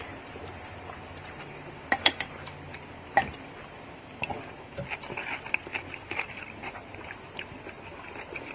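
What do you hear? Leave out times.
A fork and spoon clinking and scraping against a bowl of meatball soup as a person eats.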